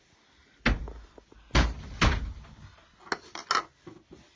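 A door being banged shut: three heavy thumps about half a second apart, then a few lighter knocks and rattles near the end.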